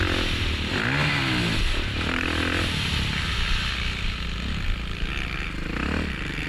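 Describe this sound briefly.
Motocross bike's engine heard from the rider's helmet, revving up and falling off again and again as the rider accelerates, shifts and backs off at race pace. Wind rushes on the microphone throughout, and the bike clatters over the bumps.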